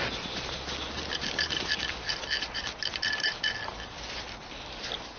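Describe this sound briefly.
Perforated metal sand scoop shaken to sift sand, with a coin clinking and rattling against the scoop in a run of irregular metallic clicks.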